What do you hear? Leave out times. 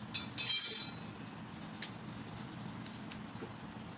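Metal hand tools set down on a workbench.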